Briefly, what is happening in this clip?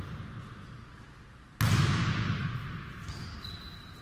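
A football struck by players' feet and bouncing on a sports hall floor in futnet play.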